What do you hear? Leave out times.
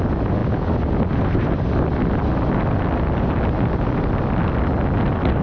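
Wind buffeting the microphone: a steady low rumbling noise with no engine tone in it.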